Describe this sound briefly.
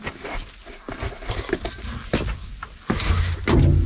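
Metal toggle latches clacking and a sheet-metal engine side panel thudding shut on a small bulldozer, a run of sharp knocks and clicks.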